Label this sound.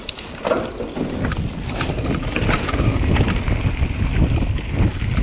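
wind noise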